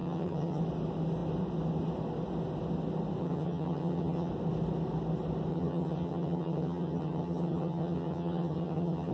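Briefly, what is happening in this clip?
Steady cabin noise of an Airbus A320 taxiing, heard from a window seat: the engines running at taxi power give an even drone with a low hum, unchanging throughout.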